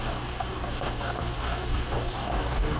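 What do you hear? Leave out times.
Steady trickle of water from an aquarium's filter running.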